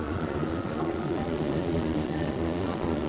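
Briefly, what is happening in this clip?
Class 314 electric multiple unit moving slowly along a station platform: a steady rumble of wheels on rails with a few faint steady tones.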